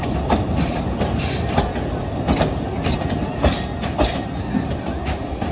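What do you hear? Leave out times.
Narrow-gauge wooden passenger carriages rolling past with a steady rumble, their wheels giving irregular sharp clicks and clanks over the rail joints and pointwork.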